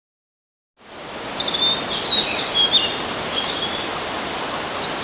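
Songbirds chirping over a steady hiss of outdoor ambience, which fades in after about a second of silence; the chirps are busiest in the middle and thin out toward the end.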